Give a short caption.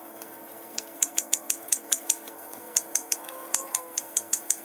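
Chef's knife slicing an onion on a wooden cutting board.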